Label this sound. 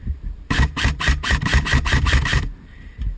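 airsoft gun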